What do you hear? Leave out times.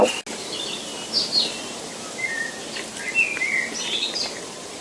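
Small woodland songbirds chirping and calling in short, varied phrases.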